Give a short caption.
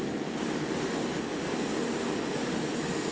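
Twin-turboprop commuter airliner's engines and propellers running with a loud, steady drone as the plane taxis past.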